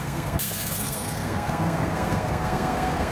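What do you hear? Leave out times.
CN diesel-electric locomotives rolling past at close range, their diesel engines running with a steady low drone.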